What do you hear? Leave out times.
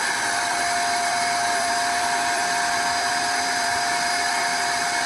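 TACKLIFE 800 W ash vacuum just switched on.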